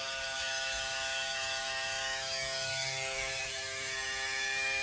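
Electric hair clippers running with a steady buzz, cutting the short hair close around the ear.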